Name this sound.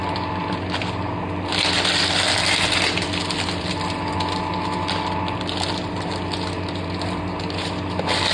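crinkling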